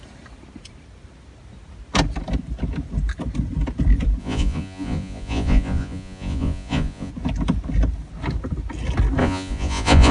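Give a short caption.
Small metal clinks, clicks and rattles of a screwdriver and screws being handled while two 7 mm screws are driven back in to secure the dash head unit.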